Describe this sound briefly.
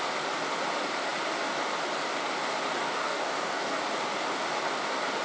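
Steady rushing of flowing water, a stream or river, unchanging throughout.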